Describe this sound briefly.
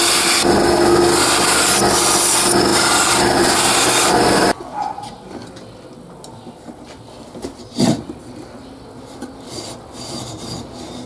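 Workbench handling sounds: wooden strips and metal parts being rubbed, tapped and clicked together.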